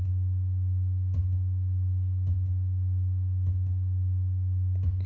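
A steady low hum, with faint keyboard clicks about once a second as Ctrl+Z is pressed over and over to undo.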